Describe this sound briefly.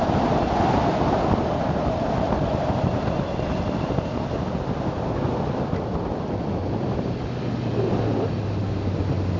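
Motorcycle engine running at road speed with wind rushing over the microphone.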